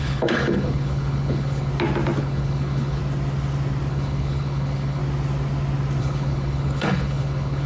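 A metal T-square straight edge being set down and shifted on a plywood sheet: a sharp knock about half a second in, a lighter knock soon after and another near the end, over a steady low hum.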